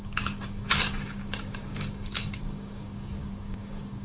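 Scattered small metallic clicks and scrapes of an Allen key turning the CO2 cylinder screw in the grip base of a Beretta M92A1 CO2 BB pistol, the sharpest click about a second in.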